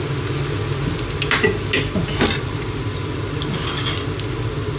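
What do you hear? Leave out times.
Breadcrumb-coated potato-and-chicken cutlets shallow-frying in hot oil in a pan.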